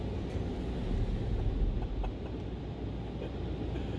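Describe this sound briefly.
Automatic tunnel car wash machinery running, heard from inside a car's cabin.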